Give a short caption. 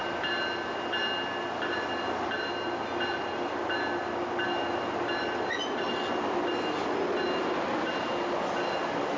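Tri-Rail bilevel commuter train at close range, starting to move with its coaches rolling past: a steady mechanical whine over a dense rumble throughout.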